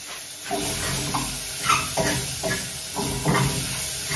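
Dogs whining and giving short barks, over a steady hiss.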